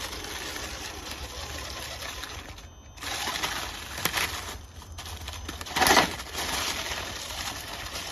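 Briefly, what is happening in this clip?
Redcat electric RC rock crawler driving over snowy rocks and dry leaves: a faint steady motor whine under the crunching and scrabbling of its tyres.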